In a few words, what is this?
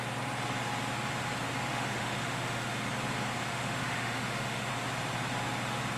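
background hum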